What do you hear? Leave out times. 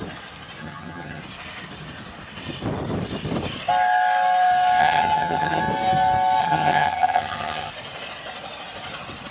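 Steam chime whistle of an LNER A4 Pacific at the head of a double-headed train.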